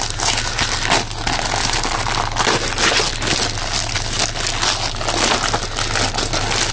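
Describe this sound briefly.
Thin clear plastic bag crinkling and rustling in a dense, irregular crackle as it is handled and pulled open.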